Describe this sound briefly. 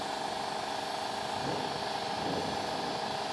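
Pressure washer running steadily as its wand sprays water onto a truck's hood and engine bay: a constant motor and pump whine under the hiss of the spray.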